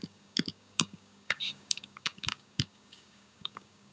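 Computer keyboard and mouse clicks: about a dozen quick, irregular clicks over the first three seconds.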